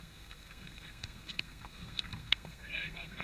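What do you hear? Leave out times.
Football players shouting across an outdoor pitch, with a few sharp knocks.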